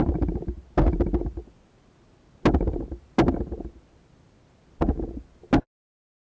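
Six sharp underwater knocks in three pairs, each trailing off in a short muffled rumble: handling knocks on the camera mounted on a speargun. The sound cuts off suddenly near the end.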